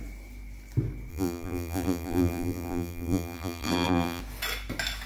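Wire whisk beating thick cake batter in a glass bowl, a run of soft repeated strokes, with one loud clink of the metal whisk against the glass bowl about four seconds in.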